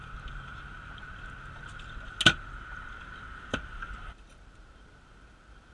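Two sharp knocks about a second apart, the first the louder, as the camera is handled and bumped against the boat; a steady hum underneath drops away about four seconds in as the camera is set down.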